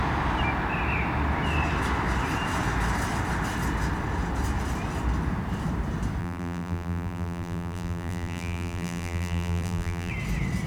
sound of the city at a balcony on the 4th floor, recorded with a pair of UsiPro and SD702